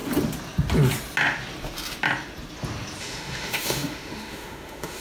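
Plates and chopsticks clinking and knocking as dishes are handled and passed at the table: a few short, sharp clinks, the loudest about a second in.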